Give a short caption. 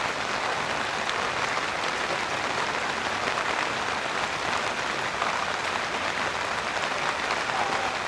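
Steady rain, an even hiss of drops falling.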